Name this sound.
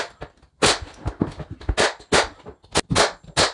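nail gun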